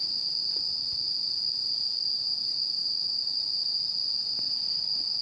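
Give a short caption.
A steady, high chirring chorus of crickets in the night, unbroken across the cuts.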